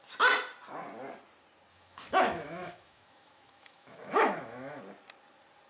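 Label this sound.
dog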